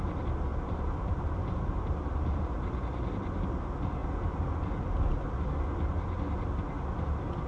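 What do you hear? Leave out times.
Steady road noise inside a car cruising at highway speed: a constant low rumble of tyres and engine.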